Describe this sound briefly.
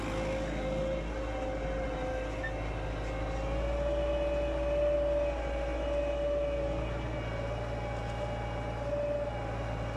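Tümosan 82-80 tractor's diesel engine running steadily under load, pulling a four-furrow reversible plough through the soil.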